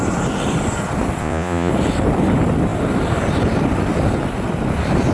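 Lockheed C-130 Hercules' four turboprop engines running as the aircraft rolls along the runway: a steady, dense propeller and engine drone.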